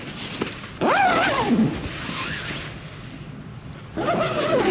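Tent door zipper being pulled closed in two long strokes, one about a second in and another near the end, each a rasp whose pitch wavers up and down with the pull.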